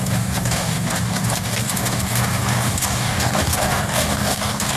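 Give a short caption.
Horse's hooves moving over arena sand and wooden ground poles, with scattered sharp ticks, over a steady low hum.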